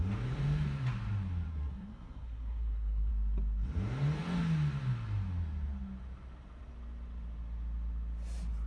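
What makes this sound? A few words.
car engine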